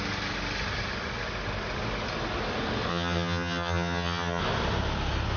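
A city bus drives past close by, its engine running under steady road noise. The sound grows a little louder from about three and a half seconds in as the bus goes by.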